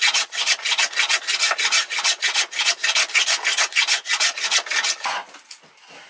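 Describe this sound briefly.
Metal hand plane being pushed stroke after stroke along a thin sapele board held in a vise, shaving wood off to clean up one face.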